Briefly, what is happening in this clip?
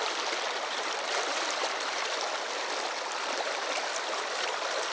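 Shallow river running over a rocky bed: a steady rush of flowing water.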